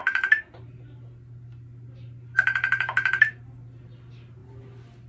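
Outgoing call ringing from a laptop while the call connects: two identical rings about two and a half seconds apart, each about a second of fast pulsing around one tone that ends in a short rising blip.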